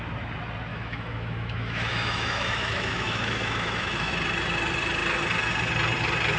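A small electric motor starts about two seconds in and runs steadily with a high whine and hiss, over the steady low hum of an idling vehicle engine.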